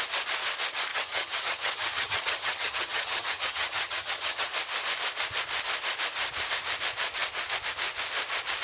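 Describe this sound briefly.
Flexible-auger coal feeder running: the auger spiral turning inside a 1.5-inch flex hose and damp coal pouring from the hose end into a plastic cooler. It makes a steady, fast, grainy rasp.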